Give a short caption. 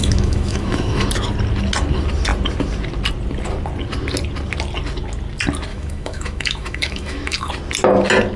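Close-miked eating sounds: chewing with moist mouth clicks, and fingers squishing and mixing rice on a stainless-steel plate, with dal poured from a steel bowl onto the plate.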